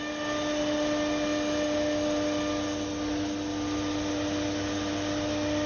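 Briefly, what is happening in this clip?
Automatic nesting CNC router at work, its spindle running with a steady high-pitched whine over a machine hum, along with the hiss of its suction.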